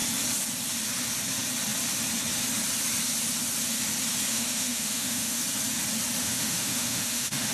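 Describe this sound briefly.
Chicken pieces frying in a hot nonstick pan on a gas burner, a steady sizzle as they are stirred with a wooden spatula, over a steady low hum.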